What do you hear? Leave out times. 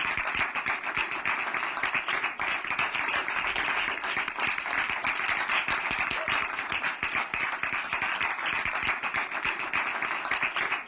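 A small group clapping their hands in applause, with many claps overlapping unevenly.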